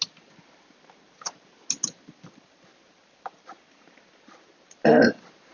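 Sparse, faint computer keyboard and mouse clicks as a line of code is typed and run. About four and a half seconds in, a brief, loud throaty vocal sound, the loudest thing heard.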